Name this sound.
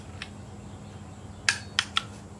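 ratchet wrench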